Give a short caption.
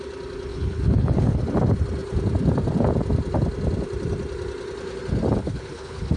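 Suzuki Carry DD51T kei truck's small three-cylinder engine idling with a steady hum, while gusts of wind buffet the microphone in irregular bursts.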